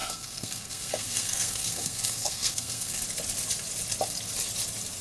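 Diced lardons frying in a little oil in a stainless steel pan, a steady sizzle, while a wooden spatula stirs them and taps or scrapes the pan now and then, with a sharp knock at the very start.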